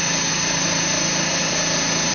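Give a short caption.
Electric drill spinning a wire wheel brush over a steel crosscut saw blade, scrubbing off loosened rust in a steady whir.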